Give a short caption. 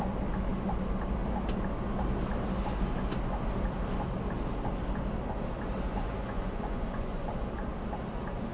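Steady drone of a Scania coach's engine and tyres at highway cruising speed, heard from inside the cabin, with a low hum throughout.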